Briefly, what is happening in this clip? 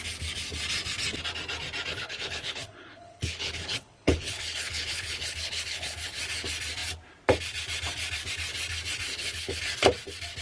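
Sandpaper rubbed by hand back and forth over a wooden knife handle: a scratchy rasping in quick, even strokes. It breaks off briefly a few times, and there are several sharp clicks.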